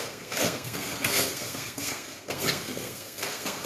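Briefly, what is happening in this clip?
Cardboard packaging being handled: box flaps and inserts scraping and knocking, with plastic wrapping rustling, in irregular bursts with a few sharper knocks.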